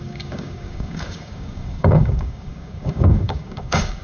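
Dull thumps and a sharp click as gear is handled on a plastic fishing kayak. The loudest thump is about three seconds in, and the click comes shortly after.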